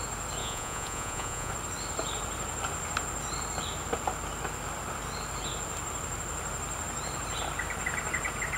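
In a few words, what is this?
bird chicks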